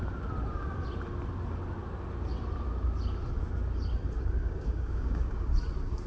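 Emergency-vehicle siren wailing faintly, its pitch sliding slowly down and back up, over a steady low city rumble.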